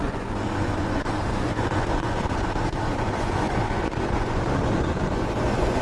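Yamaha LC135's single-cylinder four-stroke engine running at steady highway cruising speed, with heavy wind and road noise on a helmet-mounted camera. It cuts off suddenly near the end.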